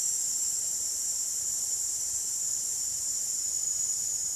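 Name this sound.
breath hiss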